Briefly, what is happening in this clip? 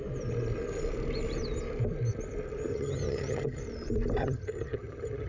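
False killer whales whistling underwater: many high, looping whistles that rise and fall, one after another, over a steady low hum.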